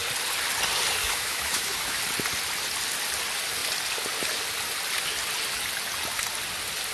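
Muddy rainwater runoff streaming down a paved road in a heavy rainstorm: a steady rushing of water, with a few faint ticks scattered through it.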